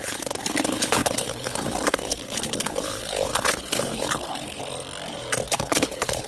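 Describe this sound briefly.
Two Beyblade Burst spinning tops, Brave Valkyrie and Mirage Fafnir, launched together into a plastic stadium. They whir and scrape as they spin and clack into each other again and again.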